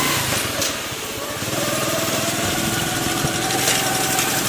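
Motorcycle engine running steadily while riding, with a rapid low firing pulse.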